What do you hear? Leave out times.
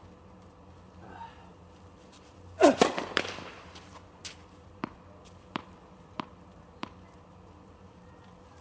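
A tennis rally: rackets strike the ball with sharp pops and the ball bounces on the court between shots.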